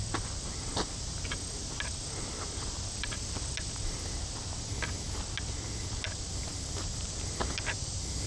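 Steady, high-pitched drone of summer insects in the woods, with about eight sharp, irregularly spaced clicks and ticks over it.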